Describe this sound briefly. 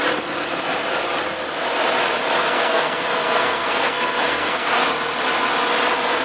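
A 1987 Force 35 HP two-stroke outboard motor running steadily, pushing a pontoon boat along at cruising speed.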